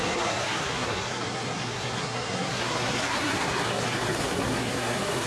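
Small bay waves washing onto the beach, swelling about half a second in and again midway, with a low steady hum underneath.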